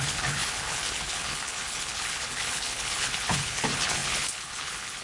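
Rice frying in butter in a pan, a steady light sizzle and crackle as it is stirred with a spatula, with a few brief scrapes partway through.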